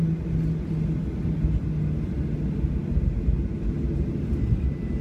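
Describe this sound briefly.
Cabin noise inside a Boeing 737-800 taxiing.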